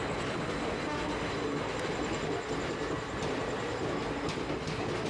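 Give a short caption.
Express passenger train running, heard from an open coach door: steady rumble of wheels on track with scattered clicks of wheels over rail joints, passing close alongside another train's coaches.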